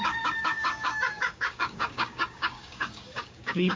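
Gamefowl hens clucking in a fast, even run of short clucks, about five a second, fading after about three seconds.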